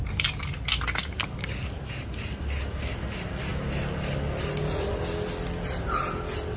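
Aerosol spray-paint can hissing as paint is sprayed onto a brush cutter's metal drive shaft, the hiss pulsing evenly. A few sharp clicks come in the first second or so.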